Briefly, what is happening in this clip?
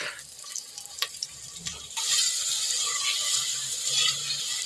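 Boiled mustard greens and spinach frying in hot oil in a clay pot.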